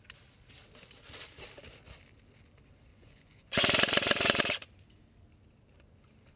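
G&G M4 airsoft rifle firing one full-auto burst, a fast rattle of shots lasting about a second, a little under four seconds in.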